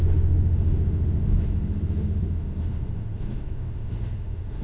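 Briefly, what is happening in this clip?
KiHa 150 diesel railcar heard from inside the cabin at about 60–68 km/h: its Komatsu N-KDMF15HZ 450 PS turbo diesel drones low under power.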